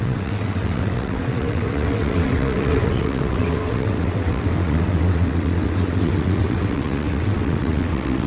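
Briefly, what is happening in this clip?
Taiwan Railways PP push-pull Tze-Chiang express train passing over a steel railway bridge.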